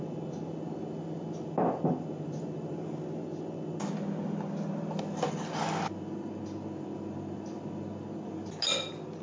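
A spoon clinking and knocking against a metal springform pan and glass mixing bowls as cake batter is spooned in. There are a few sharp clinks, the loudest two close together about one and a half seconds in and a ringing one near the end, over a steady low hum.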